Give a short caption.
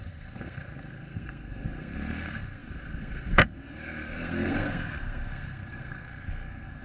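Small single-cylinder enduro dirt bike ridden over a rough forest trail: the engine runs under changing throttle, its revs rising and falling. Sharp clatters and knocks come from the bike going over bumps.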